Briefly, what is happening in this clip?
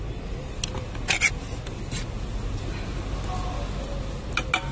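Kitchen knife clicking and tapping against a wooden cutting board and an enamel plate while tomatoes are diced and scraped onto the plate: a few sharp, spread-out clicks, some in quick pairs.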